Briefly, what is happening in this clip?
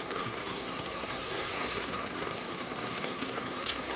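Vinegar and black bean sauce simmering in a metal pan around fried milkfish, a steady bubbling hiss with a fine crackle.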